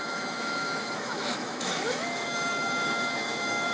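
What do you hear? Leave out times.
Stepper motors of a mUVe 1 resin 3D printer whining as its axes drive through a print.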